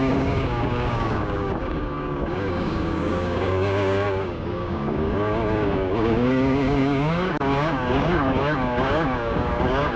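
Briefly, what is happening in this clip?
Several motocross bikes racing, their engines revving up and down and overlapping as the riders work the throttle.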